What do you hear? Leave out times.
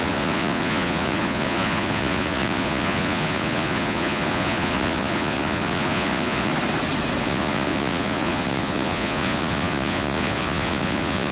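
US Navy MH-60S Sea Hawk helicopter running on a ship's flight deck: steady whine and rush of its twin turboshaft engines and turning rotors as it lifts off and climbs away.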